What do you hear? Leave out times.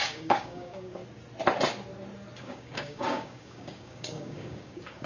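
Plastic cups and a paper drink cup knocking and clattering as they are handled and set down on a plastic folding tray.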